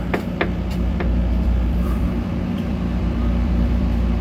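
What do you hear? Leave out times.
Ceiling fan running with a steady low hum, with scattered faint clicks over it.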